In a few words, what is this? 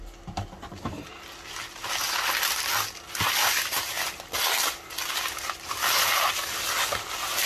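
bubble wrap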